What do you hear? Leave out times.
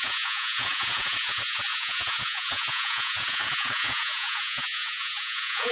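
Chicken fillets frying in oil in a nonstick pan, a steady sizzle.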